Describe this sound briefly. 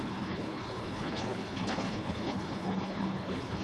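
VIRM double-deck electric train running along the track, heard from the driver's cab: steady running noise with a few light clicks.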